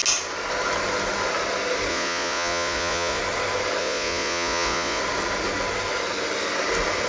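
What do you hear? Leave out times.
Electric hand mixer running steadily, its beaters whisking a creamy batter in a stainless steel bowl.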